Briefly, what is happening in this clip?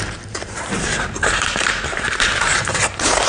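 Chocolate bar wrapper crinkling and tearing as it is pulled open by hand.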